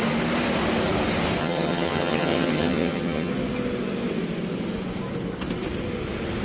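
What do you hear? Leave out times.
GMC tow truck engine held at high revs, its pitch wavering up and down, as the truck spins its wheels in circles on dirt.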